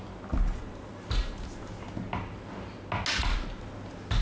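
Saiga .223 short-barrel AK-pattern rifle being handled and turned over on a table: about five short knocks and clicks of the rifle's metal and polymer parts, the loudest a little past three seconds in.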